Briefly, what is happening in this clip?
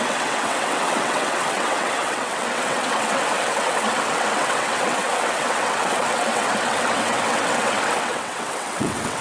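Shallow mountain stream babbling over rocks and small cascades.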